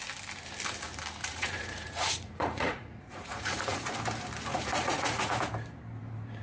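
Coarse salt poured from a bowl over chicken pieces in a small plastic container, a gritty hissing trickle, followed by a single sharp knock about two and a half seconds in. Near the end comes a quick run of crunching scrapes, about eight a second, as the salt is pressed and spread over the chicken by hand.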